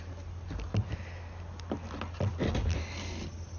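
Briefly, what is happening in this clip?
Camera being handled and moved into position: a few irregular knocks and thumps.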